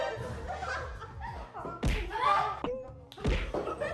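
Two women laughing and shrieking while playfully grappling, with two sharp slaps of hands, about two seconds in and again near the end.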